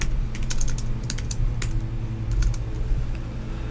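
Typing on a computer keyboard: irregular keystrokes in short runs with pauses between them, over a low steady hum.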